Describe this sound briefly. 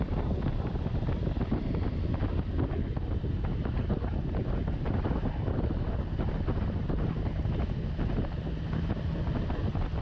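Steady wind buffeting on the microphone of a motorcycle cruising at road speed, over a low, even drone from the engine and tyres.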